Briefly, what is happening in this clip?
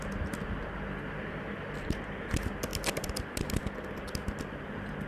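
Computer keyboard keystrokes, sparse and irregular.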